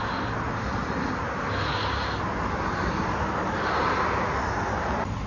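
Steady shop background noise with a soft brushing hiss about every two seconds as tire-mounting lube is brushed onto the tire bead; the steady noise drops away a little before the end.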